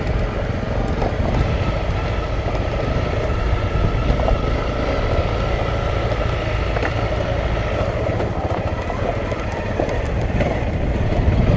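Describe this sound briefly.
Single-cylinder dual-sport motorcycle engine running at low speed over a rough, rocky dirt track, with a steady low rumble.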